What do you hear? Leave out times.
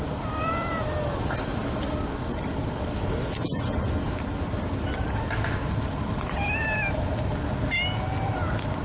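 A domestic cat meowing repeatedly.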